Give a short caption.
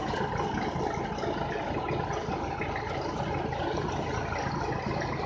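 IMT 558 tractor engine running steadily under load, driving a high-speed sickle-bar mower with a 1.65 m cut through tall grass.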